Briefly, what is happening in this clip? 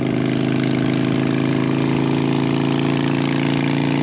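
Motorcycle engine running steadily on the road.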